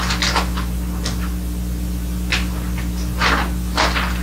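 Wrapping paper rustling and crinkling in a handful of short, separate crackles as a sheet is lifted and handled, over a steady low hum.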